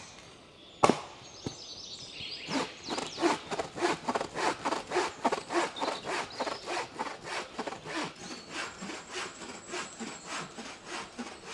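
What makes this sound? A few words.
bow saw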